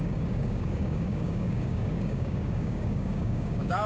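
Steady low drone of a Scania R440 truck's engine and road noise, heard from inside the cab while cruising on the highway.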